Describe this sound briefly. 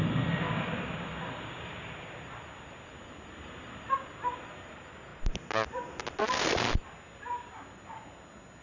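Learjet 75 business jet landing.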